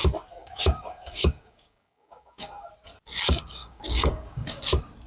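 Large knife chopping an onion on a thick round wooden chopping block: sharp knocks of the blade hitting the wood, three about half a second apart, a short pause, then a quicker run of five or six.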